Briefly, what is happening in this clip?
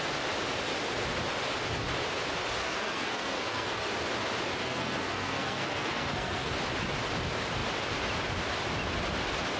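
Wind buffeting the microphone in irregular low gusts over a steady rushing noise from a white-water mountain river.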